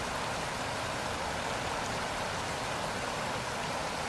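Steady, even rush of falling water from a waterfall.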